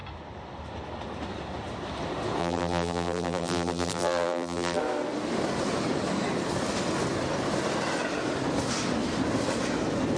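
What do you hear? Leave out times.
Freight train, a BNSF double-stack train, approaching and passing at speed close by.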